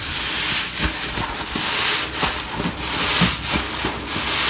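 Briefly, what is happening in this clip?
Long egg-crate foam sponge being rubbed and squeezed by hand, a crinkly rustling in repeated strokes.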